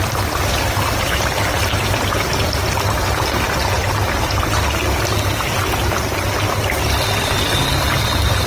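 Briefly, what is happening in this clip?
Sugar-coated sweet potato chunks deep-frying in hot oil: a steady sizzle that eases slightly over time, with scattered small clicks and crackles.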